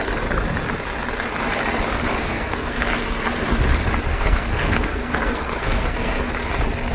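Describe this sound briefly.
Knobby electric mountain bike tyres rolling and crunching over a dry, gravelly dirt trail on a climb, with scattered small clicks of grit and stones.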